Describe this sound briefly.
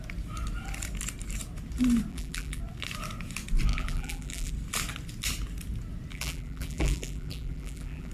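Eating crispy Korean fried chicken close to the microphone: the skin tearing and crunching under the bite.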